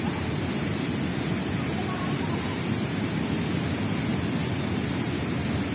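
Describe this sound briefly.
Steady rush of flowing river water with a continuous high, thin drone of night insects such as crickets over it.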